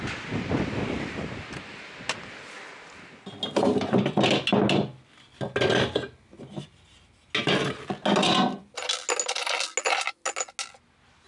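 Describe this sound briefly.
Pieces of scrap copper and sterling silver dropped one after another into crucibles.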